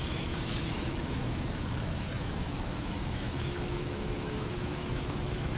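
An insect's steady high-pitched trill, unbroken throughout, with a few short high bird chirps over it.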